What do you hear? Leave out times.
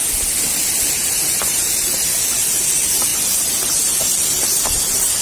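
Steady rush of falling water from a waterfall: an even, unbroken hiss.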